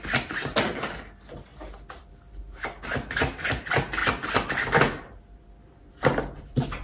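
A deck of tarot cards being shuffled hand to hand, the cards flicking against each other in quick rattling clicks. There are two spells of rapid shuffling with a short pause between them, then a couple of single card snaps near the end.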